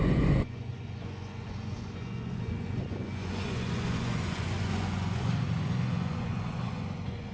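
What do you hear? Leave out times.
Big V-twin touring motorcycles running on the road. The engines rise in pitch in steps as they accelerate and shift up through the gears, and there is a steady stretch at cruising speed. The sound cuts abruptly between shots.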